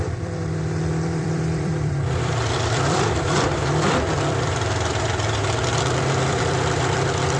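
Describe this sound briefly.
V8 jet sprint boat engine at high revs, its pitch rising and falling repeatedly as the throttle is worked through the turns.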